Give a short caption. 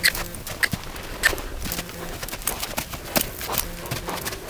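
Hoofbeats of a young horse trotting on sandy footing: a string of sharp, irregular clicks and thuds.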